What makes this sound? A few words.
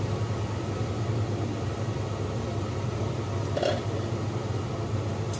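induction cooktop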